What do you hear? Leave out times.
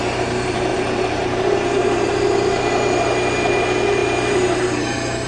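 Bandsaw running and cutting through a wood board, a steady motor hum under the hiss of the blade in the wood.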